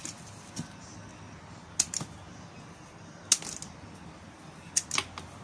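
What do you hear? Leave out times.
Hand pruning shears snipping through rose stems to make cuttings.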